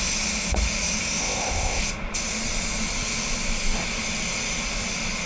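DeVilbiss GTI Pro HVLP spray gun hissing steadily as it sprays red solvent basecoat, with a brief break in the hiss about two seconds in. A single sharp click about half a second in.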